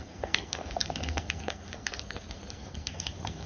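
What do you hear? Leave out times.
Close-miked handling of a small plastic makeup pen.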